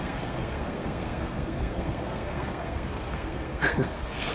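A steady, low background hiss, broken about four seconds in by one brief man's vocal sound.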